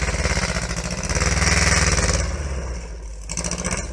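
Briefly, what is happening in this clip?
A VW Beetle's engine running as the car drives slowly over grass.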